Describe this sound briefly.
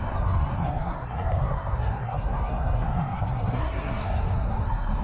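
Footsteps swishing through grass under a steady low rumble of wind on the microphone, with several short bursts of high, rapid twittering bird calls.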